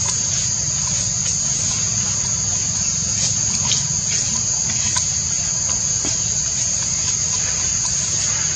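Insects droning in a steady high-pitched chorus over a low steady rumble, the sound cutting out for a moment at the very start.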